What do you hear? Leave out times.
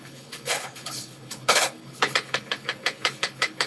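Rapid clacking of a rolling pin against a rolling board as chapati dough is rolled out.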